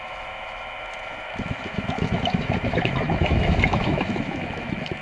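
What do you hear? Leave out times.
The steady whine of a diver propulsion vehicle's electric motor, heard underwater.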